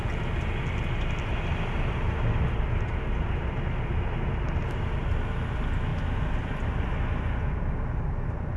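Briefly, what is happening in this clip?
Steady low rumble of a truck's engine and tyres at motorway speed, heard from inside the cab.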